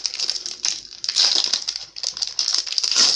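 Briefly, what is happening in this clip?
Foil wrapper of a baseball-card pack crinkling and tearing as it is pulled open by hand.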